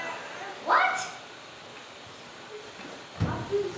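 A child's voice gives a loud, rising, dog-like yelp about a second in, amid children's voices. About three and a half seconds in comes a heavy thud on a stage floor as a boy drops onto his hands and knees.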